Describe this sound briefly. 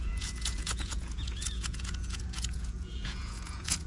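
A handheld fish scaler scraping the scales off a whole fish on a wooden board, in quick, irregular strokes. A steady low rumble runs underneath.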